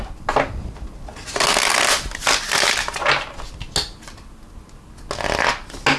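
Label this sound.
playing cards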